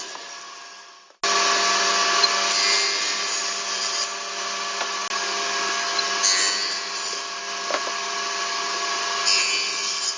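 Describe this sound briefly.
Table saw running with a steady motor hum, its spinning blade biting into wooden boards again and again in short cuts, each cut a louder rasp over the hum.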